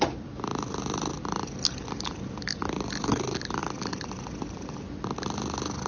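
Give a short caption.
A domestic cat purring: a continuous low rumble with a soft, regular pulse, and a few sharp clicks.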